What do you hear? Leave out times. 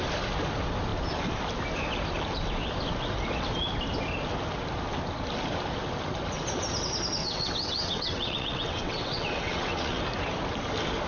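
Steady lakeside water-and-wind ambience, with small birds calling over it.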